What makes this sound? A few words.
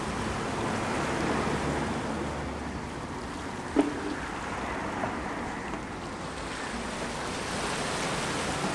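waves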